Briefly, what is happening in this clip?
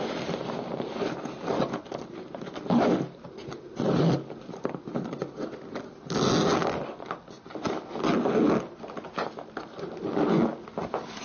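The zipper of a padded nylon carrying case is pulled open in several long rasping strokes, with fabric rubbing and scraping as hands handle the case.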